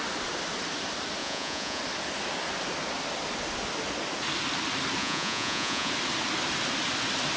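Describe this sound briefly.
Waterfall: steady rushing of falling water, with a few short crackles on the microphone.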